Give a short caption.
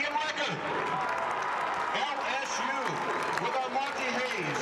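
A man's voice, not clear enough to make out, over stadium crowd noise and applause.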